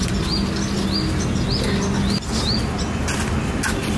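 A small bird calling repeatedly, short rising chirps about twice a second, over a steady low hum. Two sharp knocks come near the end.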